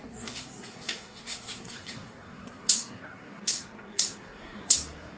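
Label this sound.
clicks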